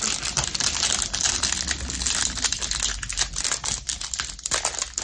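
Clear plastic wrapper of a trading card pack crinkling and crackling in quick, irregular bursts as it is handled and opened by hand.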